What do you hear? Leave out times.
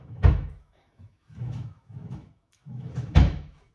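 A string of irregular knocks and thumps.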